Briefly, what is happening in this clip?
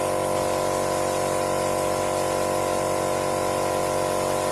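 Air compressor running steadily with a constant hum, driving a hopper spray gun that blows travertine texture plaster onto a wall with a steady hiss of air.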